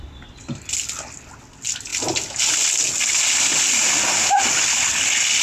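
Water splashing as a man drops into a full wooden barrel, then a steady rush as the displaced water spills over the rim and pours down concrete steps, with one brief sharp sound about halfway through.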